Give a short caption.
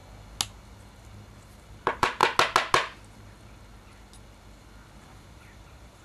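Rusty old petrol lighter's lever arm being worked by hand, giving sharp metal clicks.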